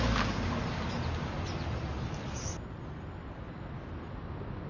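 A car driving away, its engine fading within the first second into steady street noise with a few faint clicks. About three seconds in, this gives way to a quieter, even outdoor hum.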